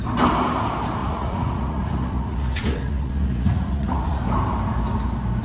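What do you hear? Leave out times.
Racquetball rally in an enclosed court: several sharp hits of ball on racquet and walls, echoing, over a steady low rumble.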